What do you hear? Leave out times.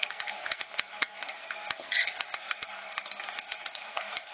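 Kitchen knife cutting cauliflower florets on a wooden cutting board. A few separate knocks of the blade on the board come first.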